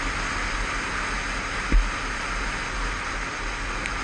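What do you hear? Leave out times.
Steady wind rush and road noise from a motorcycle riding at road speed, heard through a camera microphone carried on the bike and rider.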